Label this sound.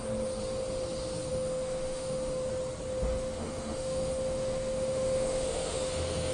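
vacuum cleaner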